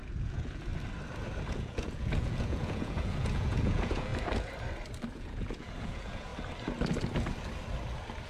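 Specialized Stumpjumper mountain bike riding a dry dirt trail covered in leaves: a steady low rush of wind on the microphone over tyre noise, with scattered clicks and rattles from the bike as it runs over bumps.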